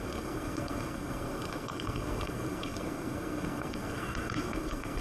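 Scattered light clicks and taps of small metal parts as a laptop's copper heat sink is set onto the motherboard and its screws are driven in with a small screwdriver, with a quick cluster of louder clicks about four and a half seconds in.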